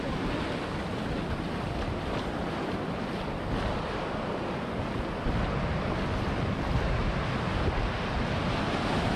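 Ocean surf breaking and washing in shallow water, with wind buffeting the microphone; a steady, unbroken rush with a deep rumble underneath.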